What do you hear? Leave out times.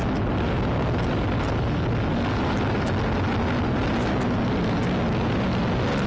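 Motocross sidecar outfits' engines running hard on the track, a loud, continuous engine drone whose pitch rises and falls.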